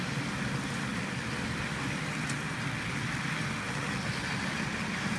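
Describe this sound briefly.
Contec Omega 450 single-disc floor grinder running steadily as it grinds carpet glue and filler off a mastic-asphalt floor, with a few faint ticks.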